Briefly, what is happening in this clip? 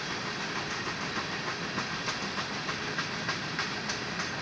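Coal train cars rolling past at steady speed: a continuous rolling noise of steel wheels on rail.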